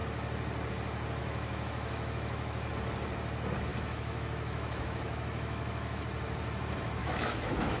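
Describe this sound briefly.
Hydraulic scrap-car baler running with a steady, loud hum from its motor and pump as its press lid folds down and compresses a car body.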